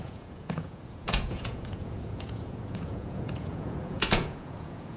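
Scattered small clicks and knocks in a quiet room, the loudest a little over a second in and a quick double knock near the end.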